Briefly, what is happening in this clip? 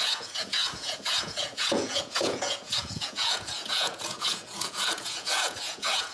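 Hand plane taking quick, regular shaving strokes along a wooden stool leg made from a 2x4, tapering it down.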